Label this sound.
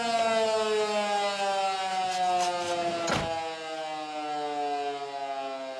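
siren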